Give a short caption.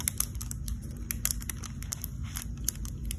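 Thin nail-art transfer foil with a snakeskin print crinkling and crackling as it is handled and pressed onto long nails, a steady run of small sharp crackles over a low hum.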